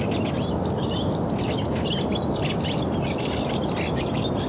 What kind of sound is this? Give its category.
Soundscapes > Nature